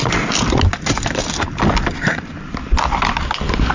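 Plastic rehydrated-meal pouch being handled: irregular crinkles and sharp clicks of the bag.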